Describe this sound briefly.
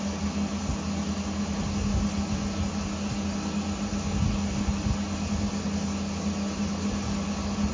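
A motor-driven machine running steadily: a low hum under an even hiss.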